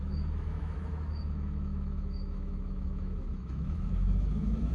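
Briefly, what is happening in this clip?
Trident double-decker bus with Optare Olympus body, heard from inside on the lower deck: the engine and drivetrain rumble steadily.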